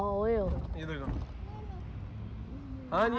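A voice calling out loudly twice, once at the start and again near the end, each for under a second, over the steady low rumble of a car driving, heard from inside the cabin.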